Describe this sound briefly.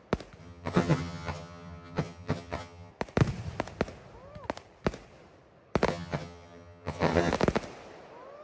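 Fireworks finale: aerial shells bursting in quick volleys of sharp bangs with crackle, coming in clusters.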